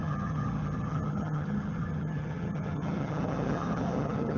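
Virgin Class 390 Pendolino electric train moving slowly past at close range: a steady low electric hum with wheel-on-rail noise and scattered light ticks.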